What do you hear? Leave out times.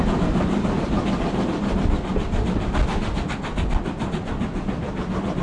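A steam-hauled train running: steady wheel and track rumble from the BR Standard Class 2 locomotive 78022 and its carriages.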